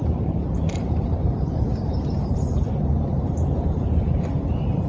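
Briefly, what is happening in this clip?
Outdoor backyard ambience.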